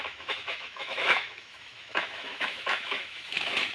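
Long-pole oil palm harvesting sickle scraping and hacking at a frond and the fruit bunch stalk. It makes a series of irregular crunching, rasping strokes, the strongest about a second in.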